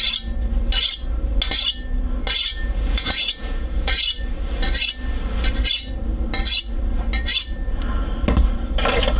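A 420 steel knife blade honed on a butcher's steel: about ten scraping strokes with a metallic ring, a little under a second apart, then a sharp knock near the end. It is honing a dull factory edge.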